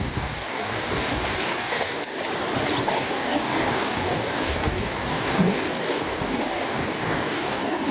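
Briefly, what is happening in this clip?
River water rushing and lapping against a boat drifting down the current, with gusts of wind buffeting the microphone.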